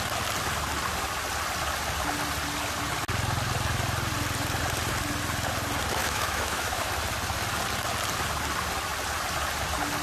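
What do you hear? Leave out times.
Water swirling and rushing steadily in a whirlpool vortex.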